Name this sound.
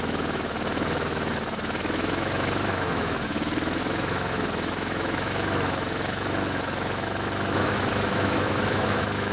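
lawnmower engine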